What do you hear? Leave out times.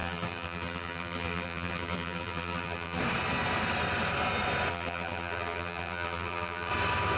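Powermatic 1200 drill press running with no load, its 230 V three-phase motor and spindle drive giving a steady hum with a few faint high whining tones.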